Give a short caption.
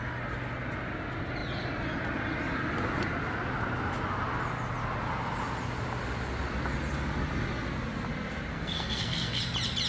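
Birds calling outdoors.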